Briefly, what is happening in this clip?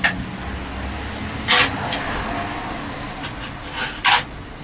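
A few light knocks and scrapes, scattered and irregular.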